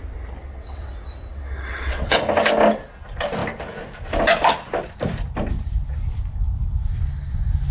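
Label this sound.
knocking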